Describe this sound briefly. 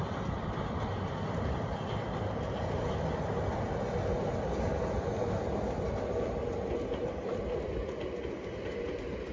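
Two-car electric train rumbling across a steel girder bridge, with a steady droning tone underneath.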